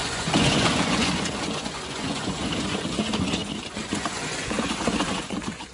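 A load of boiled crawfish sliding out of the boiler basket and pushed with a paddle across a stainless steel dump tray: a dense, continuous clatter of many hard shells against metal. It starts suddenly and dies away near the end.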